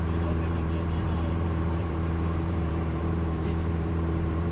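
Cessna 172's piston engine and propeller droning steadily in cruise, heard from inside the cabin as a loud, unchanging low hum with several steady tones.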